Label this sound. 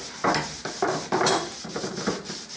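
cloth rubbing wood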